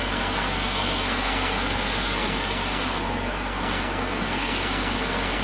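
Hot air rework station blowing a steady rush of air onto a circuit board, reflowing the solder under a small surface-mount transistor.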